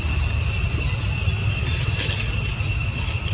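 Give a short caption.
Steady chorus of insects, a continuous high-pitched drone at a few fixed pitches, over a low rumble.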